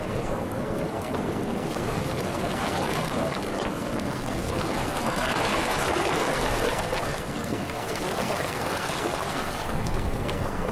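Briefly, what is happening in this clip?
Small sea waves lapping and washing at the shore.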